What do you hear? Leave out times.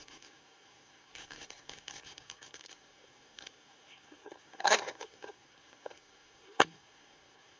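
MIG welder stitch-welding a thin steel body repair panel.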